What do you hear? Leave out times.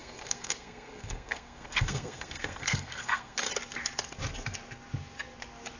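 Trading cards handled and slid into thin plastic card sleeves: irregular soft rustling and crinkling with light clicks and a few dull taps.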